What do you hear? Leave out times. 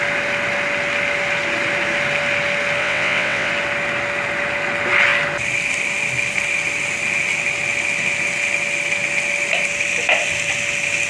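Diced chicken and onion frying in a pan with a steady sizzle, the spatula now and then clicking and scraping against the pan, over a steady hum.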